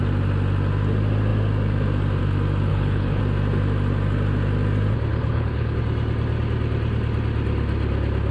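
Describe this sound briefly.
The 1975 John Deere 450B bulldozer's four-cylinder diesel engine runs steadily, heard close from the operator's seat.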